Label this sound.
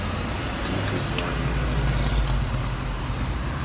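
car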